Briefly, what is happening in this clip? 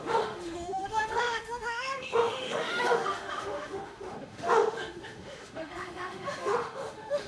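Voices of a group of runners chatting and calling out as they jog.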